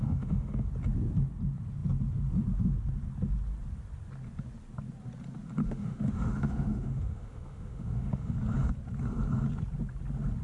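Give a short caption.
Wind buffeting the microphone: a low rumble that rises and falls unevenly, with a few faint knocks and clicks over it.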